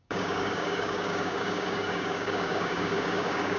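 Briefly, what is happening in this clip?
A few scattered clicks and knocks of metal parts being handled at a three-jaw lathe chuck.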